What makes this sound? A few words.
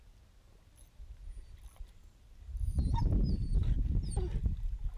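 wind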